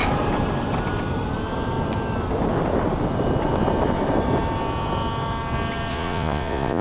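Brushless electric motor and propeller of a foam RC plane whining in flight, a thin tone that shifts lower in pitch a few times, over wind rumbling on the microphone.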